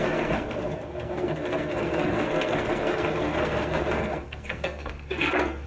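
A sewing machine stitching a seam at a steady speed. It stops about four seconds in, and a brief sound follows about a second later.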